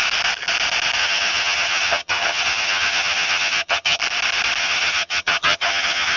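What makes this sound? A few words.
radio static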